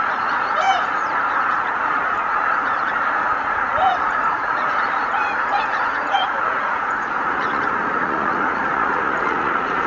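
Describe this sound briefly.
A huge flock of greater white-fronted geese calling as it flies out from the roost. Many birds are honking at once in a continuous din, with single nearer calls standing out now and then.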